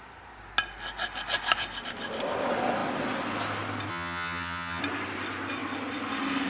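A small flat file scraping back and forth on the cast aluminium engine case, hand-filing the boost port edge straight. It starts about half a second in with a few quick, sharp strokes, then settles into steady, continuous filing.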